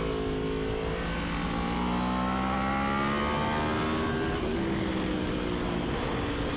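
Yamaha R1 inline-four engine accelerating under the rider, its pitch climbing for a few seconds and then dropping at an upshift about four and a half seconds in, with wind rushing past.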